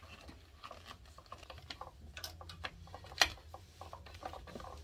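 Small plastic clicks and taps from handling a water purifier filter cartridge and fitting a plastic filter wrench to it, with one sharper click about three and a half seconds in.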